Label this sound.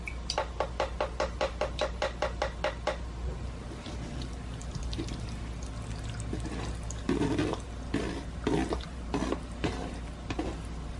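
strainer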